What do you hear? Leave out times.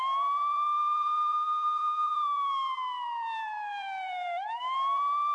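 Police siren sounding a slow wail.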